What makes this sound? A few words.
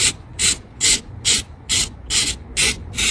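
ratchet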